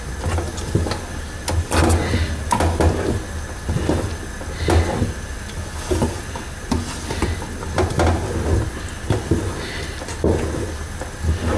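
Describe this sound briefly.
Wooden spoon stirring a thick sesame-and-hazelnut paste in an aluminium pot.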